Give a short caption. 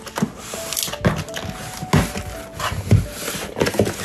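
A cardboard shipping box being opened by hand: the packing tape is slit with a pen and the flaps are pulled open, with rustling, scraping and a few cardboard thumps.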